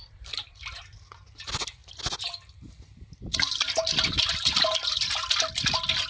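Water splashing and sloshing in a pot of live, freshly caught fish as a hand reaches in among them and the fish thrash. A few scattered knocks and rustles come first; the heavy splashing starts suddenly about halfway through.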